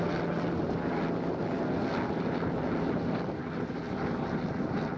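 Helicopter flying past overhead, its rotor and engine heard through wind noise on the microphone, with a steady low hum that drops away about one and a half seconds in.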